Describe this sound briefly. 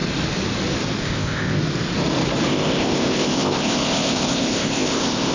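Several quarter midget race cars' small engines running hard as the cars lap a dirt oval, a steady dense buzz of overlapping engines.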